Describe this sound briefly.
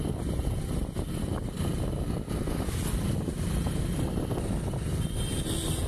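Wind buffeting the microphone together with the engine and road noise of a moving two-wheeler, a steady low rumble.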